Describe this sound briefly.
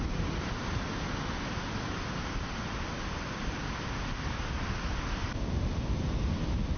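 Ocean surf washing steadily, with wind rumbling on the microphone.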